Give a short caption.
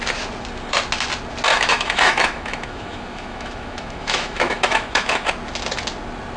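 Handling noises: short clicks and scratches in irregular clusters as stiff wire is worked by hand through a foam pool noodle, over a steady low hum.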